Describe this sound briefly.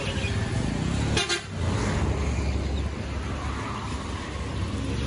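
Road traffic.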